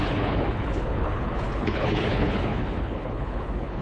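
Continuous dense barrage of New Year fireworks shots and bursts fired from the top of a skyscraper, with the cracking swelling again about two seconds in and near the end as fresh volleys go off.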